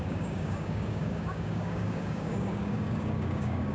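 Steady downtown street noise with the low hum of a vehicle engine running nearby, the hum growing a little louder in the second half.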